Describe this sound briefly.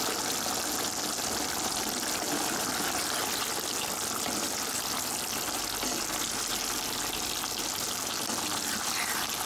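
Pinakbet, a pork and vegetable stew, simmering in a pan with a steady sizzling hiss.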